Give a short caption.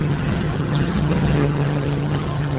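Wind buffeting a kayak-mounted microphone over the wash of water and small surf around the kayak's hull.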